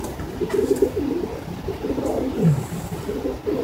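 Domestic racing pigeons cooing in their loft. Several soft coos overlap, low and wavering, with no break between them.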